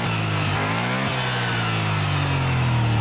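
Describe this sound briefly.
Kymco AK550i maxi-scooter's 550 cc two-cylinder engine, on its factory exhaust, running on the stand and blipped over and over.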